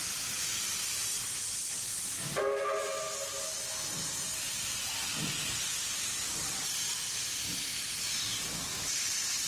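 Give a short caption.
BB18¼ class steam locomotive 1079 starting away with a train.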